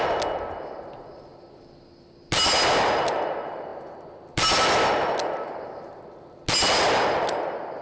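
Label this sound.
revolver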